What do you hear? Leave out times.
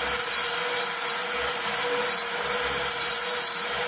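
Router spindle on a Mostly Printed CNC running steadily while a 1/8-inch bit slots 12 mm deep through MDF at full feed, the bit's cutting noise steady under the motor's whine. Short high tones come and go and shift in pitch as the stepper motors drive the axes around the cut.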